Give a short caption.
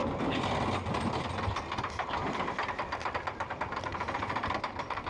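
Roller coaster car rolling on steel track.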